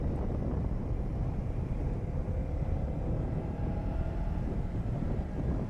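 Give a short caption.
Kawasaki Ninja 500 parallel-twin motorcycle speeding up from about 23 to 59 mph, its engine note rising faintly under a steady rush of wind on the microphone, which is the loudest sound.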